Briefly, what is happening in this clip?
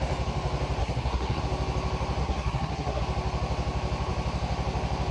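Tecumseh small engine on a garden tractor running steadily with an even exhaust beat, freshly cold-started on about half choke and a little throttle, with its carburetor on factory settings.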